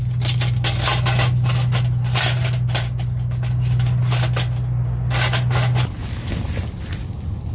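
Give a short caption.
Thin stainless-steel panels of a folding backpacking wood stove clicking and clinking as they are handled and hooked together.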